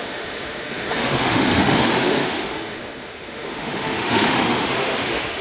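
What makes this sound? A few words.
waves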